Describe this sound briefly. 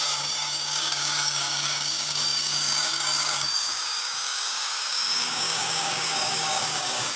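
Electric angle grinder with an abrasive disc grinding rust off a steel knife blade: a loud, continuous whine with a gritty edge that wavers in pitch as the disc is pressed on and eased off.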